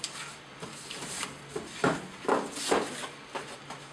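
Cardboard box of sandpaper discs being handled and opened, with rubbing and rustling of the cardboard and three sharp knocks about two to three seconds in.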